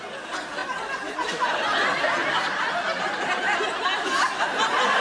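Studio audience laughing, a sustained wave of mixed laughter and chuckling from many people.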